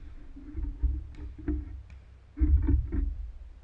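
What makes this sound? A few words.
camera handling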